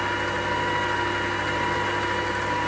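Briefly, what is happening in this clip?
Electric stand mixer running steadily, its whisk beating cake batter in a stainless steel bowl: a constant motor hum.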